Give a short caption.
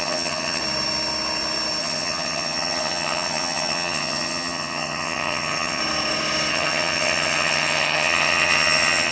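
500-size electric RC model helicopter flying low passes: a steady whine from the motor and gears over the whirr of the rotor blades, the tone sweeping down and back up as it passes back and forth.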